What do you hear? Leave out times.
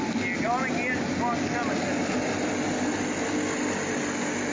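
A pack of racing go-kart engines running together at speed, a steady engine drone.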